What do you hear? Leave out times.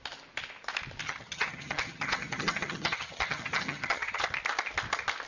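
Crowd applauding.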